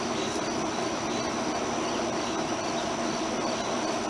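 Steady drone of a greenhouse exhaust fan, with insects trilling faintly in a high, evenly pulsing chirp over it.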